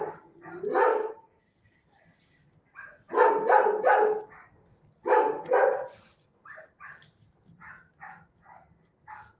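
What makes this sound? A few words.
dog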